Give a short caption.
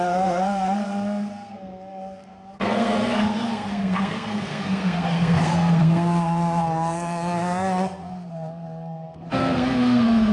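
Rally car engines revving hard as several small hatchback rally cars in turn take a bend on a tarmac stage, the revs rising and falling through gear changes.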